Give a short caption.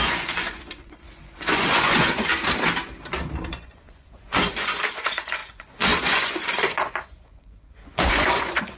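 Heavy wooden post smashing down again and again onto a small Samsung CRT television: sharp crashes of cracking plastic casing and breaking glass.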